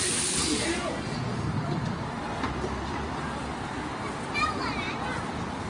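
A bus's air brakes releasing: a loud burst of air hiss lasting about a second near the start, over street noise of traffic and passers-by talking.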